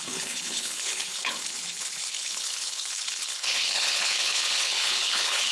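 Sausages, onion and garlic sizzling in a hot frying pan, with one light metal clink about a second in. Near the middle the sizzle jumps suddenly louder and hissier as baked beans are poured from a tin into the pan.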